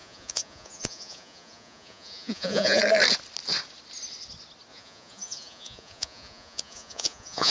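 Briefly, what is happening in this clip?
A goat giving harsh, raspy bleats.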